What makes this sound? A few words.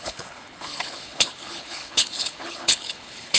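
digging pole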